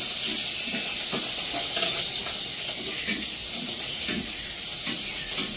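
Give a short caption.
Steady hissing of a pot of chicken broth boiling hard on a gas stove. A metal ladle scoops and pours the broth, clicking and clinking against the pot again and again.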